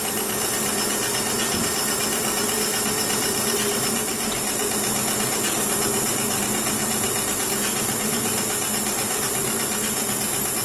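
A steady mechanical rumble with a hiss, like a machine or engine running without change.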